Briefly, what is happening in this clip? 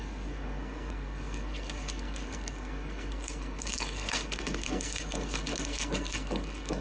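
Plastic pens clicking and clattering against each other and against a clear acrylic organizer as they are handled and slotted in by hand. Scattered sharp clicks come in bunches.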